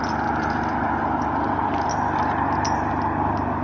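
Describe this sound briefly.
Motorcycle traffic on a highway.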